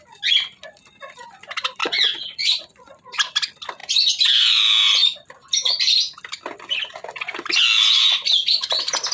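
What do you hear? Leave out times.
A flock of budgerigars chattering and warbling.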